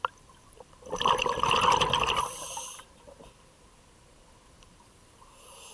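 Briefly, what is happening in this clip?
Scuba diver breathing through a regulator underwater.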